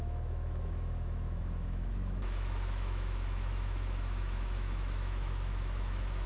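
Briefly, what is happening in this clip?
A small boat's outboard motor running steadily under way.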